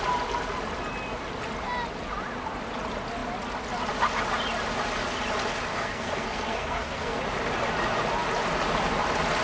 大武崙澳仔漁村, Keelung City - On the coast
sound of the waves, On the coast
Zoom H2n MS+XY +Sptial Audio